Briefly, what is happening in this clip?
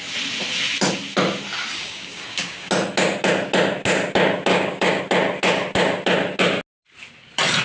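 Ceramic countertop tiles being tapped down to bed and level them: two knocks.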